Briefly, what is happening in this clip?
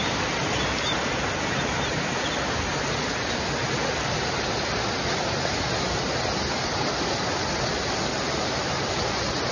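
Rushing mountain stream: a steady roar of water over rocks.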